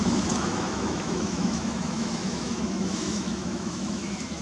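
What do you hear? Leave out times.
A motor vehicle passing.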